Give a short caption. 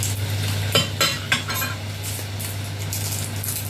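Chicken frying in a pan with a steady sizzle over a steady low hum, with a scattering of small clicks and taps from garlic cloves being handled and peeled at the counter.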